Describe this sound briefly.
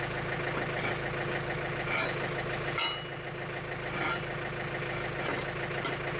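John Deere tractor-backhoe's diesel engine idling steadily, with scattered sharp metal clanks and knocks as a steel ripper shank is pinned onto the backhoe stick.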